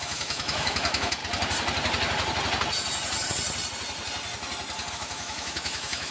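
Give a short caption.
Diesel engine driving a sawmill bandsaw, running steadily.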